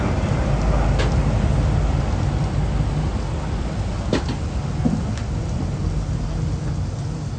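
Kebab meat, onions and a tortilla wrap sizzling on a hot flat-top griddle, a steady hiss over a low hum, with a few sharp clicks in the middle.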